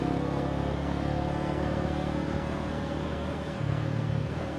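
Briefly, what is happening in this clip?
Small motorbike engine running on the move, with wind rushing over the microphone.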